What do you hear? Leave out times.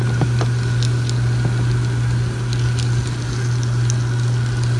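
N scale model freight cars rolling along the track, with a steady low hum under scattered light clicks of the wheels on the rails.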